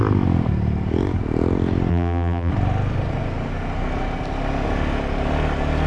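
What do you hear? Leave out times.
Motorcycle engine running at low speed on a dirt trail.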